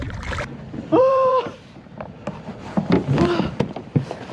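A man's loud held yell about a second in, lasting about half a second. It is followed by brief voices and scattered knocks and clatter of handling on the boat.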